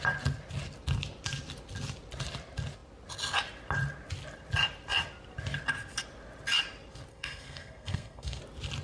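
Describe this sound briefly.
Stone pestle grinding and crushing cashew nuts with fried chilli paste in a volcanic-stone mortar (cobek and ulekan).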